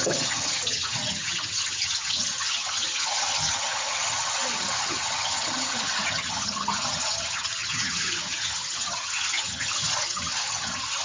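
Tap water pouring in a steady stream into a bowl of milkfish pieces, splashing as hands rinse and rub the fish under it.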